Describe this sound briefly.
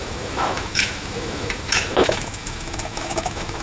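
Screwdriver and metal rifle parts clicking and tapping as a top handguard is secured on an AK-105. The clicks are scattered.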